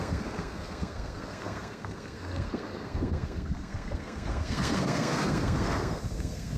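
Sea waves breaking and washing onto a shore, with a low rumble under the wash. A bigger wave surges in about four and a half seconds in and is the loudest moment before it falls back.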